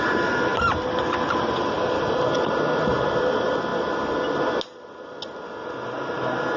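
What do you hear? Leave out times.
Electric arc welding on sheet metal.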